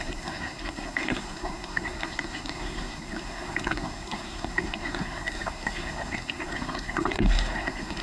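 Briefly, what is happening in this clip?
Kayak being paddled: water trickling and dripping off the paddle with the strokes, heard from a camera on the plastic bow. A few sharp knocks stand out.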